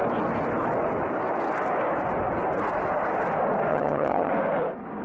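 Fighter jet engines running loud and steady as the jet manoeuvres overhead. About five seconds in, the noise drops abruptly, then picks up again with less treble.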